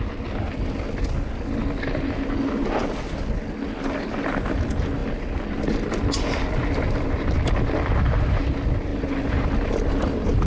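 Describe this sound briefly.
Wind buffeting the microphone of a camera on a mountain bike riding a trail, with scattered clicks and rattles from the bike over the ground.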